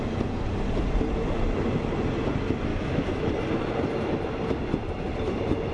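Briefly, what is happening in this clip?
Passenger train passing close by: a continuous rumble with the clickety-clack of the coaches' wheels over the rail joints.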